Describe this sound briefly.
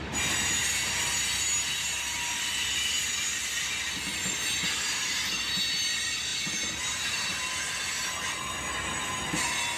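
Freight train of boxcars, covered hoppers and tank cars rolling past, its wheels squealing in several high steady tones over the rumble and clatter of the cars.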